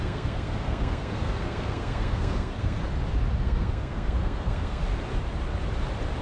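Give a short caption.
Wind buffeting the microphone over rough, breaking sea, a continuous rushing noise heaviest in the low end, with the wash of a passing flybridge motor yacht's wake.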